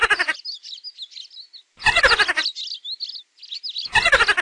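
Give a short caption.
Mouse squeaks in a repeating pattern.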